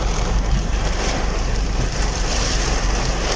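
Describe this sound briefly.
Heavy rain heard from inside a car's cabin: a steady rush of rain on the glass and body together with a low rumble of road and engine noise.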